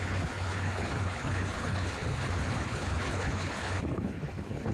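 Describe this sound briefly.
Long boat's engine running steadily under way, with wind buffeting the microphone and water rushing along the hull.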